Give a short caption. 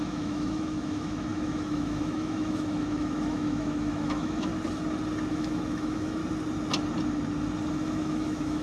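JCB backhoe loader's diesel engine running at a steady speed with a constant hum while the rear bucket digs, with a couple of faint knocks.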